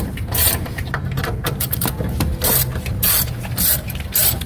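A ratchet turning a 3/8 hex-bit socket to back out a brake caliper bolt, in about ten short bursts of rapid clicking, roughly two a second and unevenly spaced.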